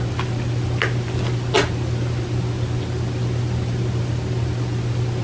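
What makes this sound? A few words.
cat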